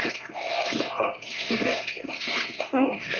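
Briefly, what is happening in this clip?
Footsteps wading through shallow floodwater on a road.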